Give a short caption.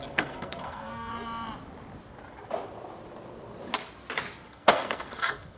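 Skateboard impacts on concrete and a stone ledge: a string of sharp clacks and slaps from wheels, tail and deck.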